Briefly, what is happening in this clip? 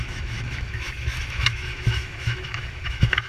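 Wind buffeting an action camera's microphone on a selfie stick during a downhill ski run, a heavy uneven rumble with the hiss of skis sliding on packed snow.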